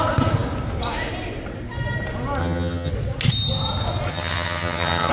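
Volleyball smacks echoing in a large gymnasium during a rally, with a sharp hit about half a second in and the loudest one about three and a half seconds in. Players' shouts and spectators' voices run under them and grow louder near the end.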